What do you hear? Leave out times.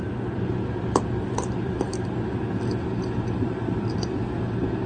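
A cockatoo playing with its toys.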